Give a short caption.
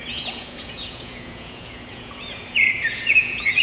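Birds singing.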